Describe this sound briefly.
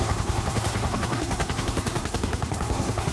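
Helicopter rotor chopping steadily in very rapid, even beats over a low engine hum.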